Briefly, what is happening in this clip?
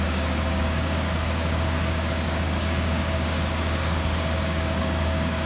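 Cargo loader's engine running with a steady, deep drone as its scissor lift raises an AKE container to the aircraft's cargo hold, with steady high-pitched whine tones over it.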